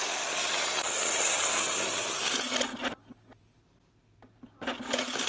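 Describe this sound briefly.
Plastic toy vehicles and a plastic toy garage being handled on a wooden floor: bursts of clicking and clattering.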